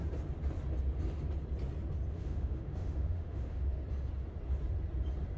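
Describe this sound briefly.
Empty open-top stone hopper cars of a CSX freight train rolling past, a steady rumble of wheels on rail.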